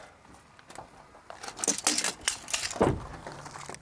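Tesla Cybertruck door being shut with a heavy thud about three seconds in, preceded by scuffs and clicks of movement on gravel. A faint steady low hum follows as the air suspension raises the truck to its High ride height.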